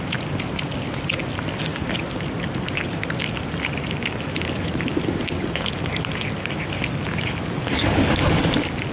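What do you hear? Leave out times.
Kittens eating from a plastic tub of cat food, with many small chewing and licking clicks. Birds chirp in the background, a few short high descending calls.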